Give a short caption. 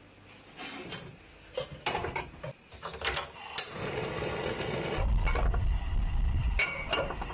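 Knocks and clatter of a pot and kitchen utensils being handled.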